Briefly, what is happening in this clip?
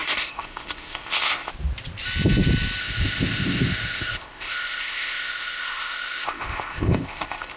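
A few sharp hammer taps on a center punch against steel.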